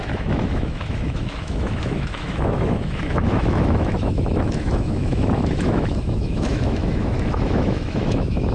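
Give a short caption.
Wind buffeting a GoPro 11's microphone as a Norco Sight mountain bike rolls fast down a dry dirt trail, with the tyres crunching over dirt and leaf litter.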